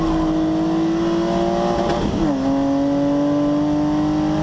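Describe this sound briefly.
BMW E21's swapped-in M50B25 2.5-litre straight-six running loud and hard from inside the cabin, its pitch climbing under acceleration and dropping sharply at gear changes several times.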